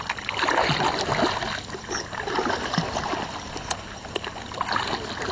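Water trickling and splashing around a kayak moving through a bed of lily pads, with many irregular small clicks and knocks.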